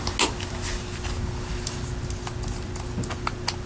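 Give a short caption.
Sharp clicks and taps of hard cosmetic containers handled over glass dishes.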